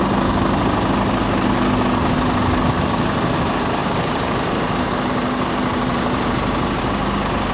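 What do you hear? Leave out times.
Scania R410 truck's 13-litre straight-six diesel idling steadily, with a constant high whine above the engine note.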